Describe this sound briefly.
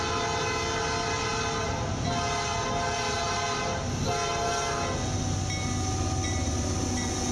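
Multi-chime air horn of a Norfolk Southern diesel freight locomotive sounding the grade-crossing signal, long, long, short, long, under the steady rumble of the approaching train.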